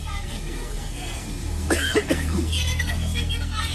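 Children's voices on stage, with a short, loud, high-pitched vocal outburst about two seconds in, over a steady low hum.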